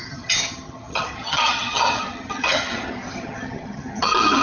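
Steel spoon clinking against a metal cooking pan several times, then a glass lid set down on the pan with a louder knock and brief ringing about three and a half seconds in.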